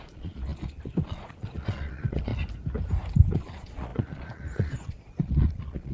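Horse's hoofbeats thudding on a dirt arena surface at a canter, in an uneven rhythm with a few heavier thuds.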